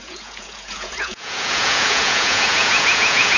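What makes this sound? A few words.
rain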